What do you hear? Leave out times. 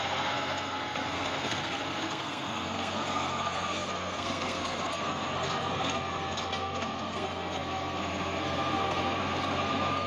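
New Holland Al-Ghazi 65 hp tractor's diesel engine running steadily while it drives a rotavator tilling the field.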